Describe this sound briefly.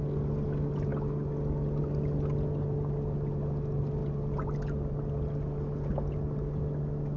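A boat engine on the canal running with a steady low hum that slowly fades away.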